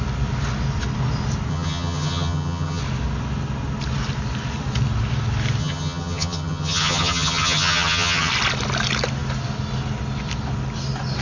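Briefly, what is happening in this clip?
Handfuls of dry, gritty grey sand are crumbled and dropped into a small pool of water, giving trickling, pouring and sloshing sounds. They come in bursts.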